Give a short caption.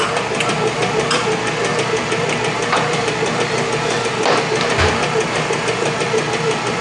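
Oster bread maker's kneading motor running with a steady hum, with a few sharp knocks against the machine.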